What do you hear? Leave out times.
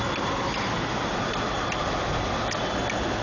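Hermle wall clock's pendulum movement ticking steadily.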